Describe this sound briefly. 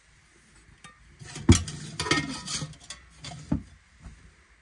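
Stainless steel cook pot and windshield knocking and scraping together as they are handled.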